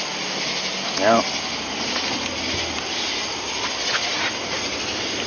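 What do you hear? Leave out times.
A steady, even chorus of crickets and other night insects.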